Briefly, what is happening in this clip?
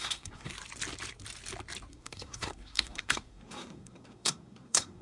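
Hands kneading and squeezing a thick slime, giving a loud, dense crackling.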